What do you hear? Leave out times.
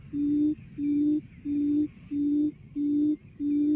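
A recorded quail call played through a speaker as a trapping lure.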